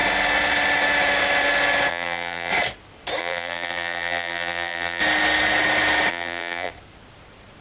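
Handheld power drill running a small pilot bit into a metal plate, the telescope's secondary-mirror holder, with a steady motor whine. It stops for about half a second a little over two and a half seconds in, starts again, and cuts off about six and a half seconds in.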